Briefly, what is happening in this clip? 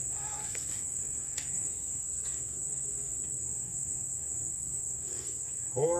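Steady, high-pitched drone of insects calling in the woods.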